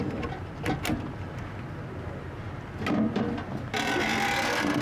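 Handling noise from a metal downlight retrofit kit and its flexible metal conduit being fed through a recessed can: a few short knocks and rattles, then a longer scraping rush about four seconds in.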